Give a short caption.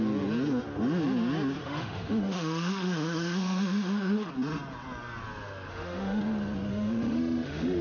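Two-stroke Yamaha YZ125 dirt bike engine at race pace, revving hard and falling back again and again as the rider shifts and rolls off the throttle, its pitch climbing and dropping repeatedly.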